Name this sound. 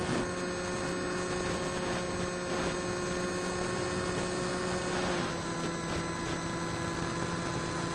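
aircraft engine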